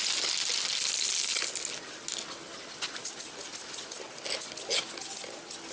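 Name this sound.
spray can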